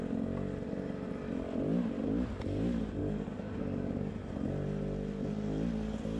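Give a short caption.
2022 Beta RR 300's single-cylinder two-stroke engine being ridden hard off-road.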